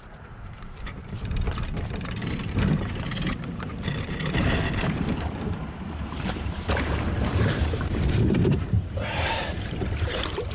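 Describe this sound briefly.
A fishing kayak and its gear knocking and clunking as it is launched down a boat ramp and moved out onto the water, over a steady low rumble.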